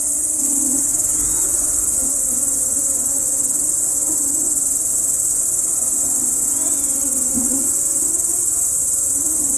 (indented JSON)
{
  "title": "mosquitoes, crickets and deer, South Estonia",
  "date": "2010-07-12 23:23:00",
  "description": "mosquitoes attacking my windscreens while recording evening insect sounds, then a deer crosses in front and starts barking",
  "latitude": "58.21",
  "longitude": "27.18",
  "altitude": "39",
  "timezone": "Europe/Tallinn"
}